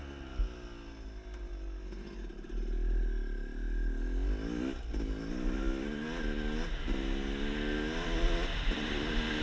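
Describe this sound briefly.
Dirt bike engine revving up and shifting repeatedly under hard acceleration, its pitch rising again and again, with wind buffeting the microphone as a low rumble.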